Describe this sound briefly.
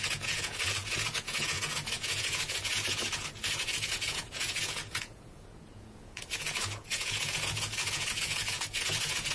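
Carrot rasped rapidly back and forth across a flat stainless-steel hand grater, a quick run of scraping strokes.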